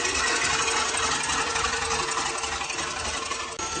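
KitchenAid stand mixer running steadily, its wire whisk beating cream into whipped cream (chantilly) in a stainless steel bowl. There is a brief break near the end, after which the motor's tone shifts slightly.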